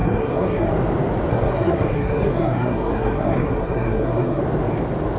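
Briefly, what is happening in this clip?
A heavy vehicle passing close by.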